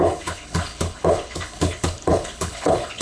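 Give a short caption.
Kitchen knife chopping fresh parsley on a wooden cutting board.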